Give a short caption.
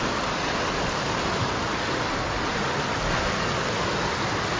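Steady rushing noise.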